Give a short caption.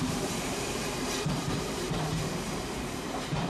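Odakyu commuter train running past the platform on a tight curve.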